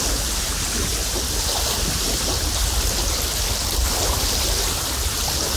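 Windy lakeshore ambience: a steady rustling hiss of wind and water with a low, gusting rumble of wind underneath.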